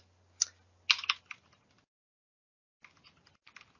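Typing on a computer keyboard while entering a password: a handful of scattered keystrokes in the first second and a half, a pause, then a few more near the end.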